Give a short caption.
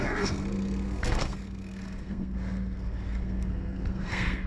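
Bicycle rolling fast over smooth concrete: heavy wind rush on the mic over a steady low hum.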